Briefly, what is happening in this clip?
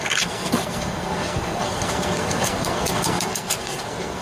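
Hand assembly of an angle grinder's plastic housing and rear cover: irregular sharp clicks and knocks as the parts are pressed together.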